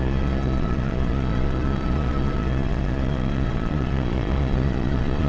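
Helicopter in flight heard from inside the cabin: steady, loud rotor and engine noise with a constant whine.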